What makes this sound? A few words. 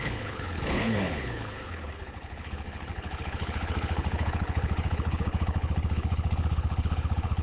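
motorcycle engine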